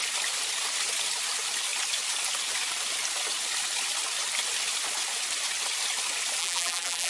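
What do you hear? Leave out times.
Small waterfall in a mountain brook pouring over a mossy rock ledge and splashing into a shallow rocky pool: a steady, hissing rush of falling water.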